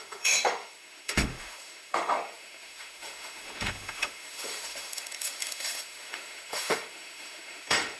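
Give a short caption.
Kitchen clatter: a string of sharp knocks and clinks, about eight in all, as crockery and cutlery are handled and a wall cupboard door is opened.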